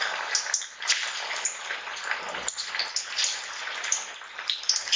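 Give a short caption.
Spinach and gram-flour pakora batter sizzling as it deep-fries in hot oil, a steady hiss with frequent crackling pops as fresh pieces are dropped in.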